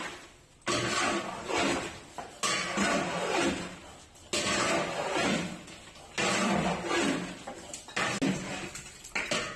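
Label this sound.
cooking pot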